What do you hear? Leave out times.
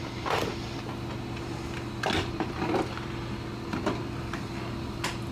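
Plastic lid being handled and pressed onto a clear plastic food container: a handful of light clicks and knocks.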